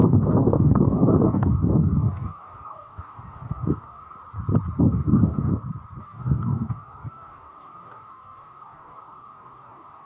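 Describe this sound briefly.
Wind buffeting a phone microphone in irregular gusts.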